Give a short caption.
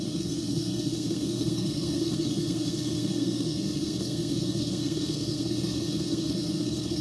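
A steady background hum with a few sharp metallic clinks.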